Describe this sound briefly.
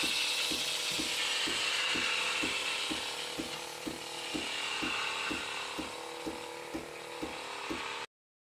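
Nespresso Creatista Plus machine running: a few clicks.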